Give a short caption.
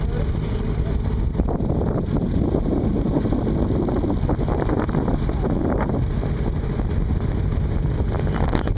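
Snowmobile engine running steadily on the move.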